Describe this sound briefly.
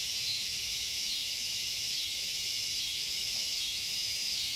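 Steady, high-pitched chorus of insects, crickets or cicadas, droning without a break.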